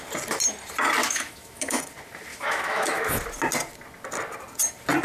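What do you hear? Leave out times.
Scratching and tapping as lines are scribed on a painted steel plate along a steel ruler.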